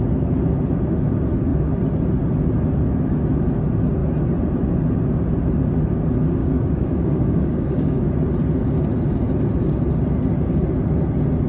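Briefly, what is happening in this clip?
Airliner cabin noise in flight: a steady, even low rumble of engine and airflow noise from a window seat.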